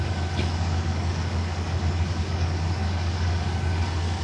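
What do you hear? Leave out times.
Steady low droning hum with a light hiss while a covered wok cooks over a gas stove burner.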